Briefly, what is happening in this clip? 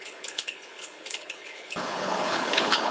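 A homemade pedal gearbox built from angle-grinder bevel gears, spun by hand: a steady whirring rattle of meshing metal gears, with sharp clicks and clinks of metal parts.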